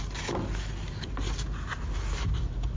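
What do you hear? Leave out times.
Pages of a handmade-paper sketchbook being turned by hand, a faint series of rustles and flicks.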